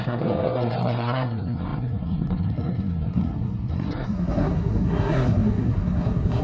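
Off-road four-wheeler engines running and revving, their pitch swinging up and down in places.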